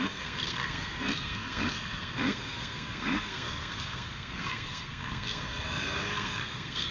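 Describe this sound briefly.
Many enduro dirt bike engines running together at idle.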